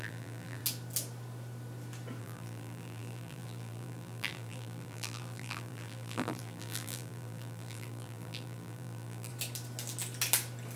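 Eating sounds at a seafood meal: scattered clicks, cracks and squishes of crab shells being broken open and handled against dishes, the loudest about six seconds in, over a steady low hum.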